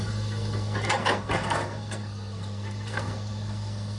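Hitachi excavator tipping a bucketful of soil into a công nông truck's tipper bed: clods of earth clatter and thud into the bed for about a second, with one more knock about three seconds in, over the steady drone of a diesel engine running.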